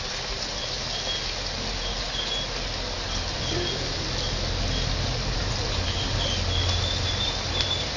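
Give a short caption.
Strands of murukku dough deep-frying in hot oil: a faint, steady sizzling hiss with small crackles as the oil bubbles around them. A faint high chirp repeats in the background.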